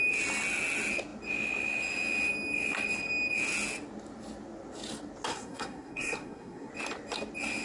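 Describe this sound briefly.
Small electric motors of an RC model CAT skid steer whining at a steady high pitch, with gear noise underneath, starting and stopping several times as the machine drives and works its pallet forks. A few sharp clicks come between the runs.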